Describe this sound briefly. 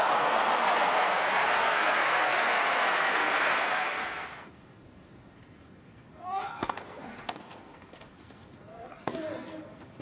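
Two tennis rallies on a grass court: a series of sharp racket-on-ball strikes, many with a short grunt from the hitting player.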